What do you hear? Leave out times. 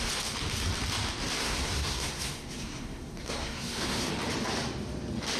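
Paper liner crinkling and rustling as it is pulled out of a wire-mesh surgical instrument tray, with metal instruments clinking in the tray. It comes in uneven bursts.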